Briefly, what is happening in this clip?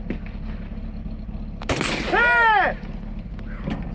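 Gunshots in quick strings from a competitor working through a 3-gun stage, opening with an AR-style rifle.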